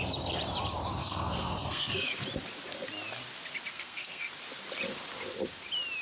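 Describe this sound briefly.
A flock of long-tailed finches chirping densely over a steady low rumble, with a few short up-slurred call notes among the chirps.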